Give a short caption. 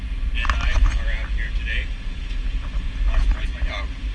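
Tractor engine running steadily under load, heard from inside the cab while it pulls a ripper through the field.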